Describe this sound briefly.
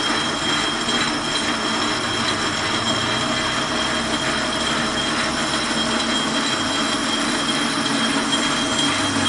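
Metal lathe taking a turning cut on a thick steel bar, the cutting tool stripping off the bar's outer skin. The machining noise is steady throughout, with a high whine held above it.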